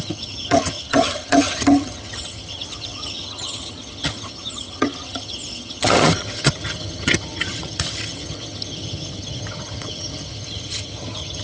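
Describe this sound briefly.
Irregular sharp knocks of a hoe and a wooden pole striking and breaking into hard, stony earth while digging holes.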